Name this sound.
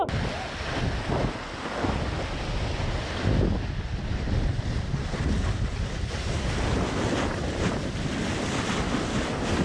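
wind noise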